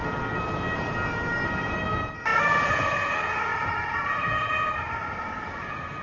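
Emergency-vehicle siren sounding in held tones over a wash of street noise. It cuts out for a moment about two seconds in, comes back louder, then slowly fades.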